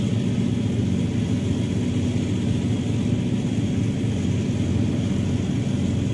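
Steady low rumble of outdoor background noise, even and unbroken throughout.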